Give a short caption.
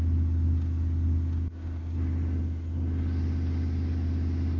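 Dodge truck's engine running under way, heard from inside the cab as a steady low drone.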